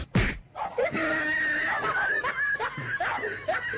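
A sharp knock about half a second in, then a loud, high-pitched wavering scream that runs for about two seconds and breaks into shorter cries near the end.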